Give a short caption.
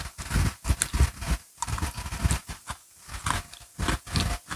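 Close-miked crunching and chewing of crisp biscuit sticks: irregular bites and chews with short pauses between them.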